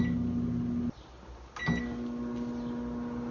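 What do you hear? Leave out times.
Sanyo microwave oven running with a steady hum, heating a covered bowl of popcorn kernels before any popping has started.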